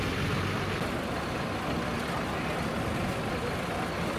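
Bus engine idling close by, a steady running sound with a low hum.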